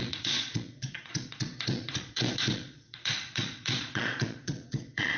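Stone pestle pounding garlic cloves and ginger in a stone mortar, repeated knocks at about four strokes a second, crushing them finely.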